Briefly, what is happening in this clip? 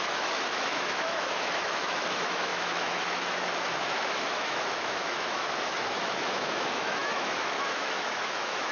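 Small waves washing in over shallow water on a sandy beach: a steady rush of surf.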